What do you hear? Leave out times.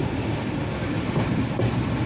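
Passenger train rolling along the track, heard from inside the carriage: a steady rumble with a few sharp clacks of the wheels over the rails.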